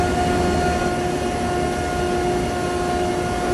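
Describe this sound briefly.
Machinery in an ice-core drilling shelter running with a steady whine over a low rumble.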